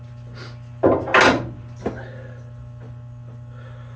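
A dial indicator's metal magnetic base set down on the saw table with a single sharp clunk, followed by a lighter click about a second later, over a faint steady hum.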